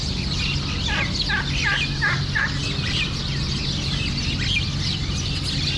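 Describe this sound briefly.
Domestic turkeys calling: scattered short clucks and yelps.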